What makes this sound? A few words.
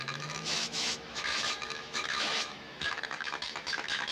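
spray paint can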